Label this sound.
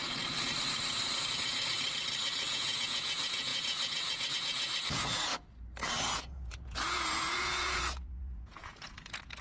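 cordless drill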